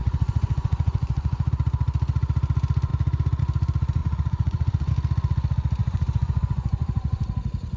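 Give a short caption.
BMW G 310 GS's 313 cc single-cylinder engine running at low, steady throttle as the motorcycle is ridden slowly on dirt, its exhaust pulses coming evenly.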